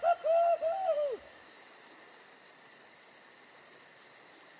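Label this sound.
insects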